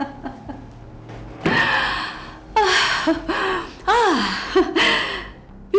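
A woman laughing: a quick run of short chuckles at the start, then several loud, breathy bursts of laughter.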